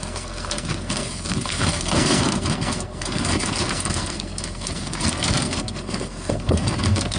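Large plastic bag of pelleted pine bedding being handled, crinkling and rustling in irregular bursts with a few sharp clicks.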